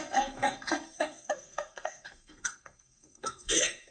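Two women laughing, the laughter breaking into short pulses a few times a second that die away over a couple of seconds, then one short loud burst near the end.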